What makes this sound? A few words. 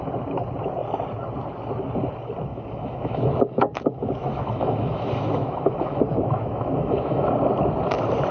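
water splashing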